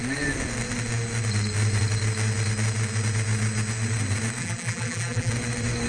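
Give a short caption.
Tricopter's electric motors and propellers running in flight, heard up close from the onboard camera.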